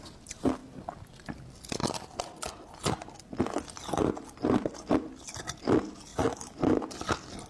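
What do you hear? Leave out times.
Hard ice being bitten and crunched: thin sheets of clear ice cracking between the teeth and snapping in the hands, a dense, irregular run of sharp cracks and crackles.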